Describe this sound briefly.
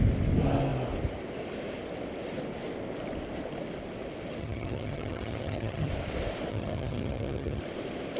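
Seawater washing and lapping against shoreline rocks.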